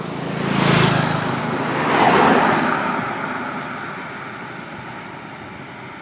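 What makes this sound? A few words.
car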